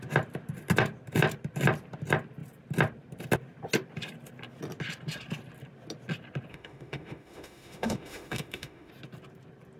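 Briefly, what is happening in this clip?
Chef's knife chopping on a plastic cutting board.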